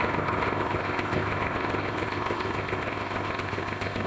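Sonalika Tiger 55 hp tractor's diesel engine idling steadily.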